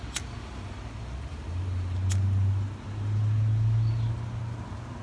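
A lighter being struck twice, two sharp clicks about two seconds apart, as it is lit to shrink heat-shrink tubing. Underneath is a low rumble of wind on the microphone that swells twice in the middle.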